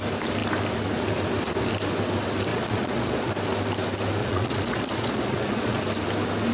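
Wet squelching and squishing of a hand kneading chicken pieces in a thick yogurt-and-spice marinade in a steel bowl, as the marinade is worked into the cuts. A low steady hum sits underneath.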